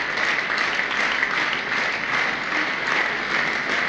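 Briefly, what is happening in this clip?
A large audience applauding, a dense and steady clapping that holds without a break.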